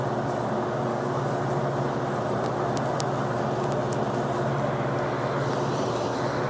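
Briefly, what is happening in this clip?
Steady machine hum, an even drone with a fixed low tone.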